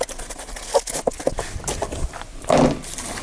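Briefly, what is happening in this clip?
Cardboard shipping box being opened.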